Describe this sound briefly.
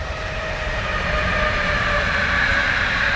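A PKP EP09 electric locomotive and its train of passenger coaches run past. A thin high hiss comes first.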